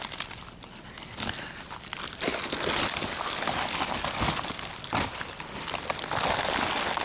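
Plastic packaging crinkling and rustling as a white plastic gift bag is handled and unpacked, with a single sharp snap about four and a half seconds in. The crinkling grows louder and busier over the last two seconds.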